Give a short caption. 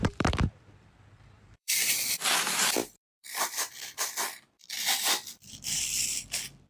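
A knife cutting through a crisp apple on a wooden cutting board, in about six separate crunchy strokes.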